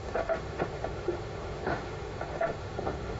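Irregular light clicks and taps of a small spanner working on the airline fitting as it is screwed tight into the side of an airsoft sniper rifle, about a dozen over four seconds, with a faint steady hum under them.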